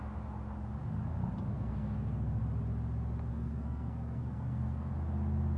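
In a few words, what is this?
car engine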